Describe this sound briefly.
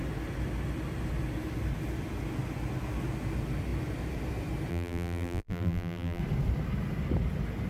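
Steady road, tyre and engine noise heard inside a moving car's cabin, with wind rushing past.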